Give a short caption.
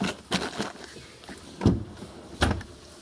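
Steel drawers of a Snap-on Master Series toolbox locker being shut and pulled open: a run of clattering clicks and rattling parts.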